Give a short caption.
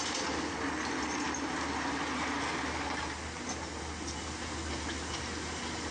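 Hyundai 210 crawler excavator's diesel engine running steadily with a low hum while the machine works.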